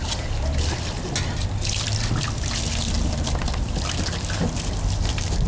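Water trickling and splashing as a Cairn terrier plays in it, with a dull thump near the end.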